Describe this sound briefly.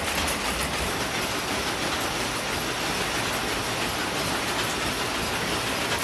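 Power looms weaving river grass (korai) sleeping mats, running with a steady, dense mechanical clatter of rapid clicks and knocks.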